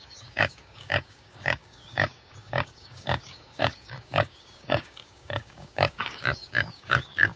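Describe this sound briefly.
Tsessebe (topi antelope) calling.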